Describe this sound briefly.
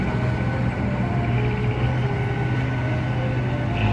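Diesel engine of a Komatsu crawler bulldozer running steadily as it pushes dirt.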